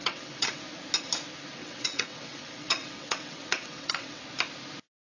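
Metal spatula chopping a cooked omelette on a ceramic plate: sharp clicks as its edge strikes the plate, about two a second and unevenly spaced, over steady background noise. The sound drops out briefly near the end.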